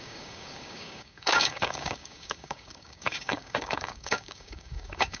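A single sharp snap about one and a half seconds in, then a run of scratching, clicking and scuffling. This is a homemade Coca-Cola can and popsicle-stick bird trap springing shut, with the caught bird struggling in it.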